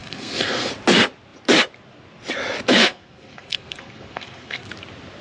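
A person's three sharp, explosive bursts of breath, about half a second in, one and a half seconds in and two and a half seconds in. The first and third each come after a drawn-in breath, as in sneezing or coughing.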